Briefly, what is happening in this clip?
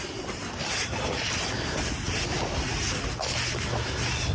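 Footsteps through dry fallen leaves and twigs on a woodland path: a steady walking pace of leaf rustle and crackle.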